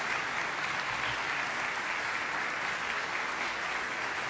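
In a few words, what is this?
applause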